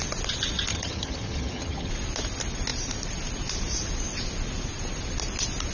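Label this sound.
dry brush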